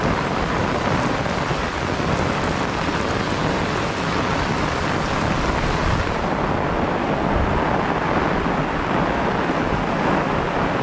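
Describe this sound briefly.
Heavy rain falling steadily: a dense, even hiss with a constant low rumble underneath.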